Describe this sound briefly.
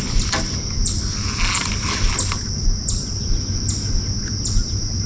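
Insects buzzing steadily in a high pitch.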